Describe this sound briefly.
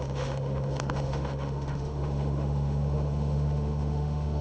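Steady engine and road drone inside a truck cab at highway speed.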